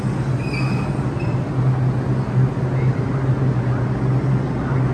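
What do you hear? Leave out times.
A New York City subway train, an R142-series car set, pulls into the station on the express track.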